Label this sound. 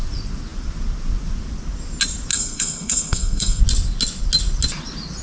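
clicking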